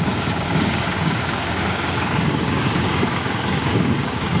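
Light truck's engine running steadily at idle, a low even rumble, while the truck sits bogged in mud.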